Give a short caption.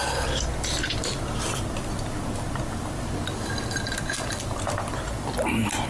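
Close-up eating sounds: biting into orange slices and chewing, with wet mouth clicks and smacks scattered through.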